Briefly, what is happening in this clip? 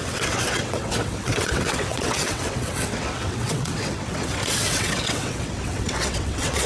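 Backing strips being peeled off double-sided tape on paper flaps: faint, scattered peeling and paper rustles.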